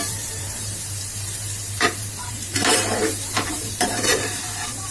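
Metal slotted spatula scraping and tapping against a frying pan as diced potatoes are stirred, over a faint sizzle of frying. There are several sharp knocks; the loudest comes about two seconds in.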